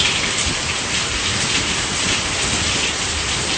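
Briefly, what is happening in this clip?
Steady rain falling, an even hiss of drops on water and hard ground.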